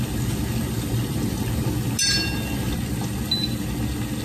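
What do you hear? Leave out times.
Water boiling steadily in a small saucepan.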